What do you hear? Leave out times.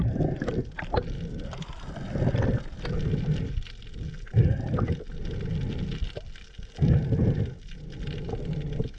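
Underwater audio from a diver's camera.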